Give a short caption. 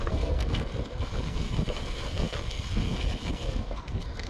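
Carbon gravel bike ridden over dirt forest singletrack: tyres rolling over dirt, leaves and roots, with the bike rattling and wind rushing on the microphone.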